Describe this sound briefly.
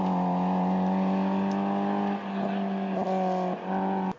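Rally car engine revving hard through the gears, its pitch climbing and dropping again and again with each shift and lift.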